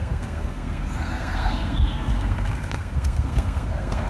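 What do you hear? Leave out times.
Handling noise from a phone filming outdoors: a low rumble with scattered light knocks and rustles as the phone is moved about.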